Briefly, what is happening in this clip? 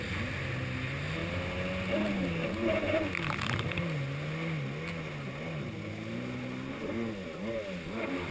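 Yamaha SuperJet stand-up jet ski's engine running under way, its pitch rising and falling again and again as the throttle is worked, over the rush of water spraying off the hull.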